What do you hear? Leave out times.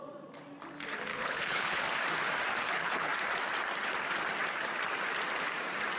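Large crowd applauding.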